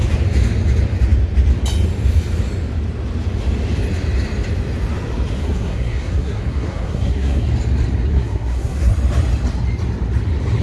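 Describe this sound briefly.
CN double-stack container train's well cars rolling past close by: a steady, loud rumble of steel wheels on rail that holds without a break.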